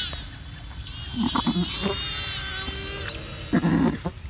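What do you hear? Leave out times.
Sheep bleating across the pasture: many high-pitched lamb bleats overlapping throughout, with a few deeper, louder bleats from adult sheep.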